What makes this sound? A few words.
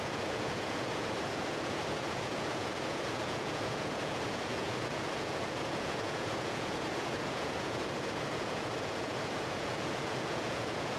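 river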